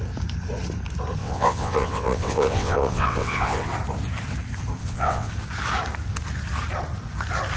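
XL bully dogs playing together, giving a run of short vocal sounds, thickest and loudest between about one and three seconds in, over a low steady rumble.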